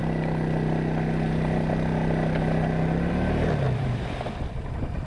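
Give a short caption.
ATV engine running.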